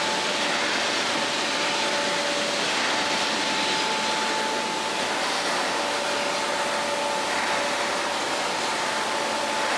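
Electric overhead travelling crane running with a large suspended casting: a steady mechanical rush with two steady whining tones that drop out briefly now and then.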